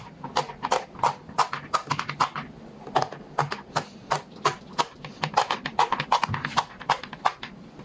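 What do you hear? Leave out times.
Silicone pop-it fidget toy bubbles being pressed one after another.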